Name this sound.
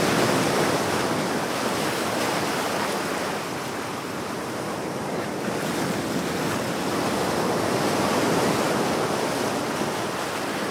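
ocean waves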